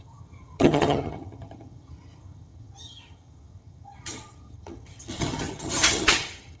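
Clear acrylic panels of a small pet pen knocking and clattering on a tile floor as they are pushed open from inside, with a cat meowing. There is one sharp knock about a second in and a run of louder clatters near the end.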